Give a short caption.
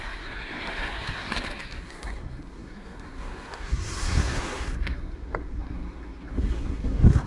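Wind buffeting the microphone over waves washing on the shore.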